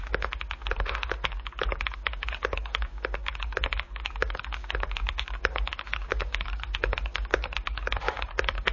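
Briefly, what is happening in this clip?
Nook75 aluminium mechanical keyboard with BSUN Bubble switches, an aluminium plate, case and plate foam and MW Retro Light keycaps, being typed on. A few separate key clicks come first.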